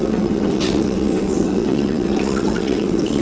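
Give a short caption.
Boil liquid dripping and splashing as boiled corn and crabs are lifted from a roasting pan of cooking liquid into an enamel stock pot, with a few faint knocks, over a steady low hum.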